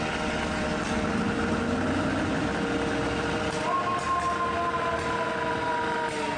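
Seagrave fire engine pulling away with its diesel engine running under load. About four seconds in, a siren tone comes in and slides slowly down in pitch.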